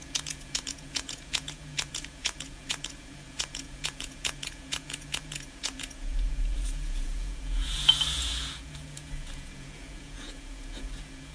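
Light plastic clicks, about three or four a second for several seconds, from the push button of a Staedtler Mars micro mechanical pencil being pressed over and over to feed lead through after a jam. About six and a half to eight and a half seconds in there is a dull thud and a brief rustle of handling on the table, then a few scattered clicks.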